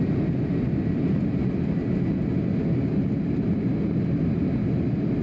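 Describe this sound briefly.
Boeing airliner's jet engines heard from inside the cabin over the wing during the taxi, a steady hum with a thin whine.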